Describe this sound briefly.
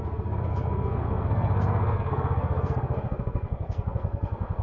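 A motor vehicle's engine running.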